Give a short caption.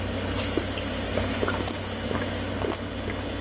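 A person drinking from a large lidded cup close to the microphone: a steady liquid sound with small wet clicks throughout.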